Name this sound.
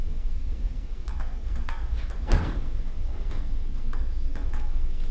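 ping-pong ball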